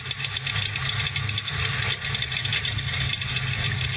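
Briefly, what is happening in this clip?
Off-road race truck's engine running hard under load at speed, heard from inside the cab, with the body and chassis rattling over the dirt.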